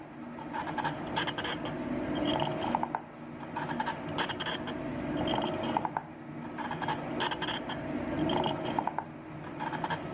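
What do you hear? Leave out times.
Large 32-inch metal shaper planing the top of a cast-iron cylinder head. The cutting tool scrapes across the casting and the machine clatters and clinks in a cycle.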